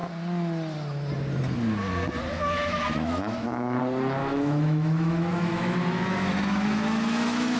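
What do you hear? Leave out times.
Rally car engines revving hard on a tarmac street stage. The engine note climbs and drops again and again as the cars accelerate through the gears and slow for corners.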